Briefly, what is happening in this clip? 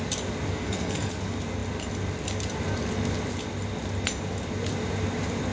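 A dog's metal chain collar and chain leash clinking and jingling in a few short rattles as the dog moves, over a steady low background hum.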